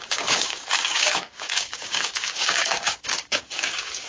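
Small brown kraft-paper packet crinkling and rustling in the hands in a quick, irregular run of rustles as it is unfolded and opened.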